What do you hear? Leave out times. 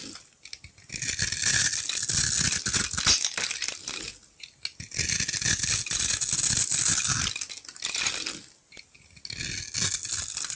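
A snap-off utility-knife blade cutting and scraping a grid-scored bar of dried soap, so that small soap cubes crunch and crumble off.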